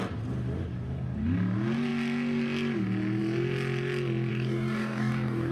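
Batman Batmobile monster truck's engine revving up about one and a half seconds in and holding high revs, dropping briefly and climbing again. A few sharp knocks come near the start.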